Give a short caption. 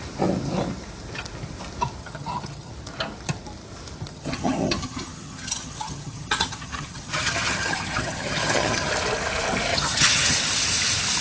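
Clinks and knocks of aluminium cooking pots and lids.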